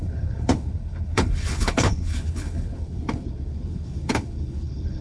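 A handful of sharp knocks and clicks, about five spread over the few seconds, with a brief rustle, over a steady low rumble.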